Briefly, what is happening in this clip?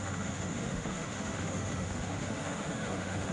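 Kubota DC-70 PLUS rice combine harvester running while it harvests: a steady diesel engine drone under the rush and clatter of its cutting and threshing machinery.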